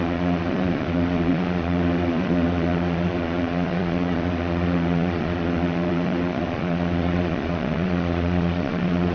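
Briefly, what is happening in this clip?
Fan running steadily: a low hum made of a few steady tones under an even rush of air.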